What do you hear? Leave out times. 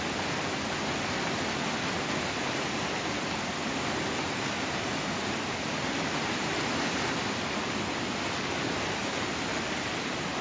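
River in flood rushing over rapids: a steady, dense rush of churning brown floodwater breaking in standing waves, with no let-up.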